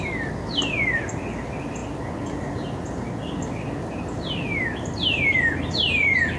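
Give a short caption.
A bird singing.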